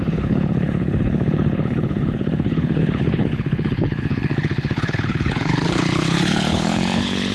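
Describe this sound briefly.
Dirt bike engine running as the bike is ridden, its pitch rising and falling with the throttle.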